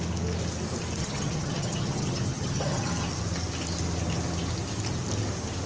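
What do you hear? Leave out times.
Potato fries deep-frying in hot oil in a karahi: a steady sizzle with fine, rapid crackling pops. A low steady hum runs underneath.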